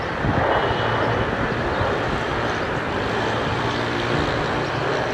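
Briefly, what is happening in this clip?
Distant F-16 fighter jet's engine rumbling steadily as it flies past, slowly getting louder.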